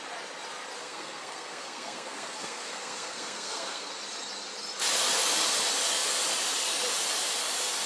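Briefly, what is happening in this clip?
Buses pulling through a bus station: engines running with a steady, noisy traffic rumble.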